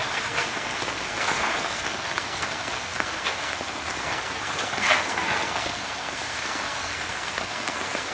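Steady rain falling, an even hiss with scattered sharper ticks of individual drops.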